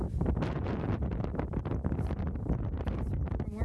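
Strong wind buffeting the microphone: a loud, gusting low rumble. A brief wavering pitched sound comes in near the end.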